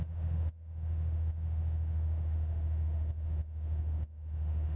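Car engine and road noise heard inside a moving car's cabin: a steady low drone that dips briefly several times and picks up again each time.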